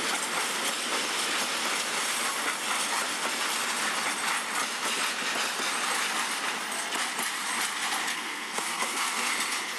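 Freight train's covered box wagons rolling past at close range, their wheels clattering over the rail joints in a dense, loud rumble. The sound eases off near the end as the last wagon goes by.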